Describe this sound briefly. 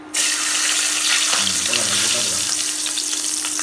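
Food frying in a large pan of hot oil.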